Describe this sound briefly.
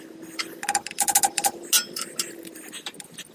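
Cordless impact driver hammering in short bursts.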